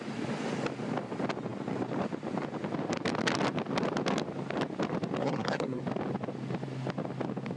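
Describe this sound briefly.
Big-block 454 V8 with Hooker headers and two-chamber Flowmaster mufflers, heard from inside the cabin while driving.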